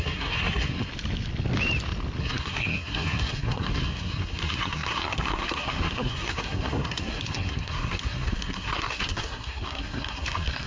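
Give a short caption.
Downhill mountain bike running fast down a dirt forest trail: tyres rumbling over dirt and roots, with the bike clattering and rattling over the bumps and wind noise on the microphone.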